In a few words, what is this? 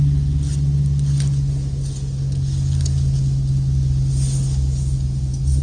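tortoise eating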